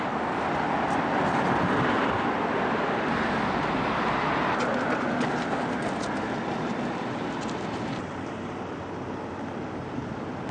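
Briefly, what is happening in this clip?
Road traffic going past.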